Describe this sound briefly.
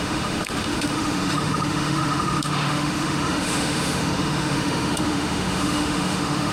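Farm tractor engine running steadily, a low even hum, with a few sharp clicks over it.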